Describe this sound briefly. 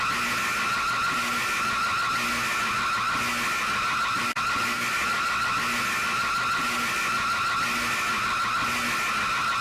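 Emergency alert system (EAS) alarm sounding continuously and loudly.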